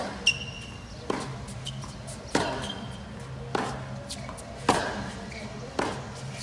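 Tennis rally on a hard court: sharp pops of ball on racket strings about every two and a half seconds, each answered by a softer bounce of the ball on the court in between. Brief high shoe squeaks follow the first hit.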